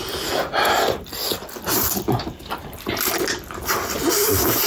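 Close-miked wet slurping and chewing of spicy fried noodles, in short irregular bursts.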